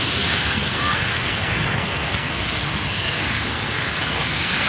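Steady rush of water from a fountain jet falling into its basin, an even hiss with no breaks.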